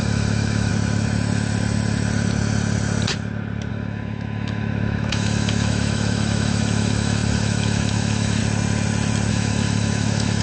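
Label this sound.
cassette player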